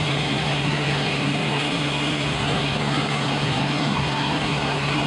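Cessna 172's piston engine and propeller running steadily in cruise flight, heard from inside the cabin as an even low hum over a wash of wind noise.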